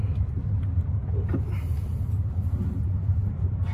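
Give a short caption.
Impact wrench hammering nuts tight onto the bolts that clamp a coilover strut to the steering knuckle.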